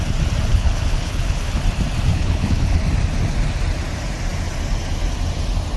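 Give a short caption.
Diesel farm tractor engines rumbling steadily as a column of tractors drives past.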